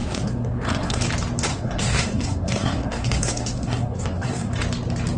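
Crinkling and rustling of packaging as a makeup brush is handled and unwrapped, in short, irregular scratchy sounds.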